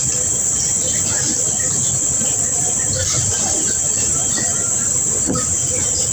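Steady high-pitched trilling of insects, with a faint click about five and a half seconds in.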